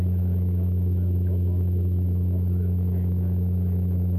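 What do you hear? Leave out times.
Bombardier Dash 8 Q400's Pratt & Whitney PW150A turboprop and six-blade propeller heard from inside the cabin in flight: a loud, steady drone dominated by a deep propeller hum with a fainter tone an octave above.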